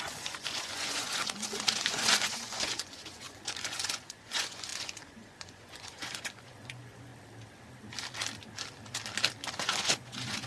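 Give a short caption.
Packaging crinkling and rustling in irregular spells as a padded paper mailer and a clear plastic zip bag are handled.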